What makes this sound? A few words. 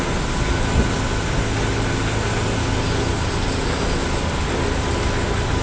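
hydro jetting machine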